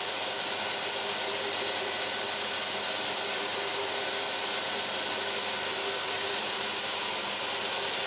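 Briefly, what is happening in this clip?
FOD Bydgoszcz double-sided parquet tenoner running with no wood fed: its electric motors and spinning cutter heads make a steady hum and whine over a rushing hiss.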